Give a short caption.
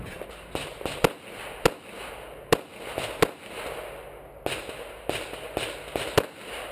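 Semi-automatic pistol fired in quick pairs, about twenty shots in several short strings separated by brief pauses.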